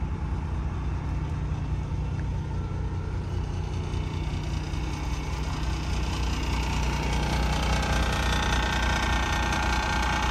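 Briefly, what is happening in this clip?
Heavy diesel truck engine idling steadily, a 510 hp Paccar MX13 breathing through straight exhaust pipes.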